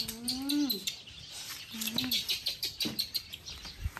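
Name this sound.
monkey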